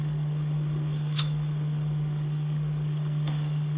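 A steady low hum, with a few light clicks and one sharper click about one and a half seconds in: a finger pressing the iPhone's home button to wake the phone.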